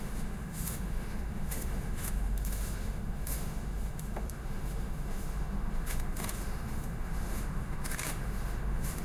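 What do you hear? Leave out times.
Knife blade scraping and clicking along a mutton snapper's backbone and rib bones as a fillet is cut free: a run of short, irregular crisp scrapes over a steady low hum.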